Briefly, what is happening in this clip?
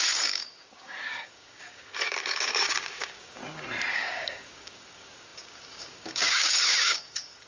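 Cordless drill driving short screws into a clamp on a galvanized steel pipe frame, in two runs.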